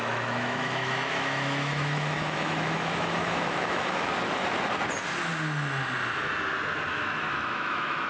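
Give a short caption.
Dodge SRT-4's turbocharged 2.4-litre four-cylinder making a full-throttle pull on a chassis dyno.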